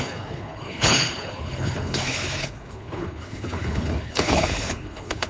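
Metal scraping and clattering as a long metal rod is worked through a ride-on kart's steel chassis, in several short rattles with a few sharp clicks near the end.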